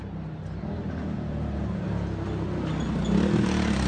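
Motorcycle engine running close by, growing louder toward the end.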